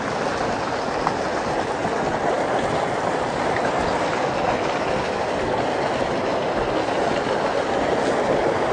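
A steady rushing noise with no clear pitch, growing slightly louder toward the end.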